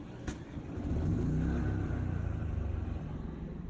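A sharp click about half a second in, then a generator engine starting by remote and running up to speed, its pitch rising and then easing off as it settles.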